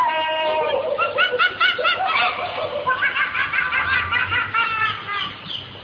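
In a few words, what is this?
laughter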